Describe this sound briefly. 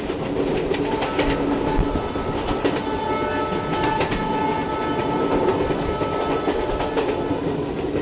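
Passenger train coaches running on the rails, heard from an open coach doorway.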